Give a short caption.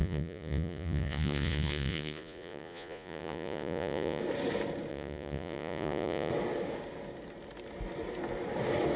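Small Black Sea waves breaking at the shoreline and washing up the sand close to the microphone.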